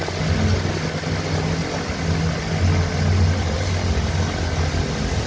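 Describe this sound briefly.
Nissan Serena C27 engine idling, heard up close at the belt-driven alternator and pulleys: a steady low hum that swells and dips unevenly.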